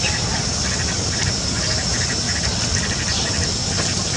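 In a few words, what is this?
animal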